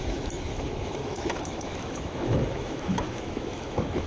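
Water sloshing and lapping against a small boat's hull at sea, with a few light, sharp clicks in the first couple of seconds.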